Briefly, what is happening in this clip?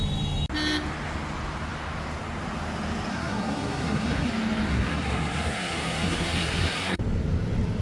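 Steady low engine and road rumble of a moving truck, heard from the cab, with a few brief high tones over it like traffic horn toots.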